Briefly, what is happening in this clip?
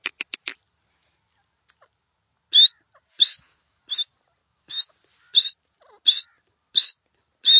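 Francolin (teetar) calling.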